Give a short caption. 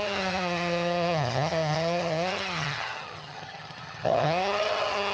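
Two-stroke chainsaw with a carbide-tipped saw chain, revved up and down in short blips while limbing branches.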